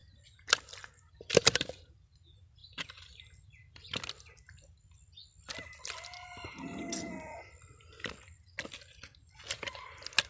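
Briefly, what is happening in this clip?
Wet squelches and sharp slaps of mud and fish as bare hands grab spotted snakehead fish out of a mud hole and drop them into a plastic bucket, a dozen or so separate splats.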